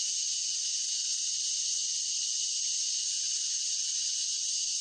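Crickets chirring in a steady, high-pitched chorus of night insects at dusk.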